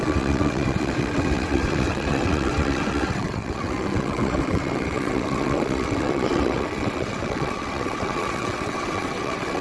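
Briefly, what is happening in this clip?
Motorcycle engine running steadily while the bike rides along, with road noise.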